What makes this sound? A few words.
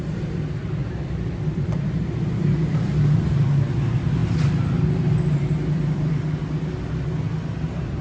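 vehicle engine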